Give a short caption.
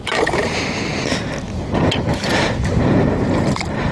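A heavy steel spud bar chopping a test hole through about 2.5 inches of new lake ice: a string of sharp, irregular strikes with broken ice crunching and clinking.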